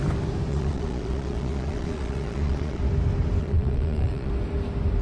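Steady low outdoor rumble with a constant mid-pitched hum running through it, like a street with vehicles or machinery running.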